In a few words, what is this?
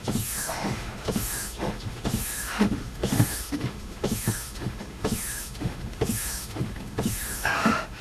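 rowing machine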